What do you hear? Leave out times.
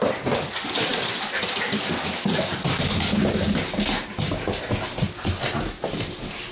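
Two puppies play-wrestling on a wooden floor: dog whines and small vocal noises over scuffling and many short knocks.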